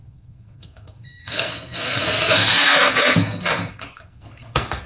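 Cordless drill driving a screw through a plastic ball entry cup into a foosball table's side panel. It runs for about two seconds starting about one and a half seconds in, its pitch bending as the screw tightens, then gives a short second burst near the end.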